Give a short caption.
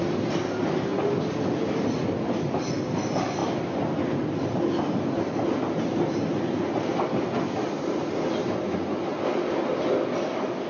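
London Underground 1973 Stock tube train pulling out of the platform.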